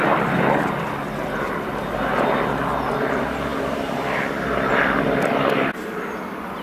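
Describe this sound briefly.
Small military helicopter circling overhead: a steady drone of rotor and engine that swells and fades with a pulsing beat as it passes closest.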